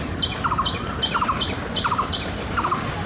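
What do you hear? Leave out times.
Birds calling in the trees.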